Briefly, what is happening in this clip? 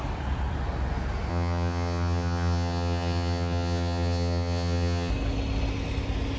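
Emergency-vehicle siren: a slow wail falling and rising in pitch.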